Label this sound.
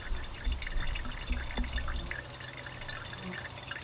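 water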